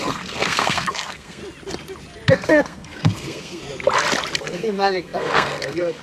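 Shallow lake water splashing and sloshing around a person wading beside a small boat, in two spells: about the first second and again around four seconds in.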